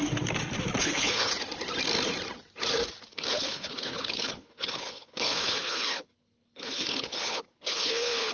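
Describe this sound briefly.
Small electric RC rock crawler's motor and geared drivetrain whining.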